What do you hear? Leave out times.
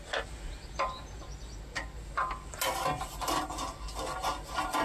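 Screwdriver undoing the screws of a scroll saw's side cover: scraping and rubbing with scattered small clicks.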